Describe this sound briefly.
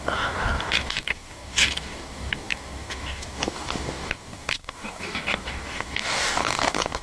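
Clear plastic and card blister packaging of a small toy railway signal crinkling and crackling as it is handled and opened by hand, in irregular spells with short pauses.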